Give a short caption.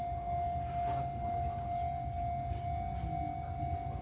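Shin-Keisei 80000 series electric train standing powered at the platform: a steady single-pitched whine over a continuous low hum from its equipment.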